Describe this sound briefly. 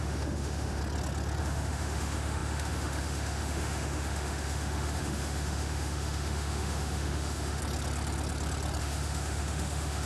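CAP 10B aerobatic plane's propeller engine running in flight, over a steady low rumble.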